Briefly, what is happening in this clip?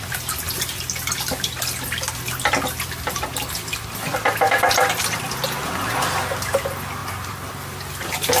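Automatic transmission fluid dripping and trickling into a plastic drain pan as the transmission oil pan is dropped off, with scattered clicks and knocks from handling the pan.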